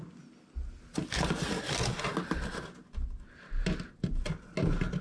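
Cardboard box rustling and a hard plastic part clicking and knocking as it is handled in the box. There are several sharp knocks among the rustling, starting about half a second in.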